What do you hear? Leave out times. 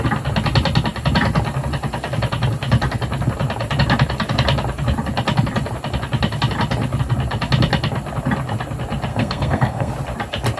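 Wooden treadle spinning wheel running steadily as yarn is plied.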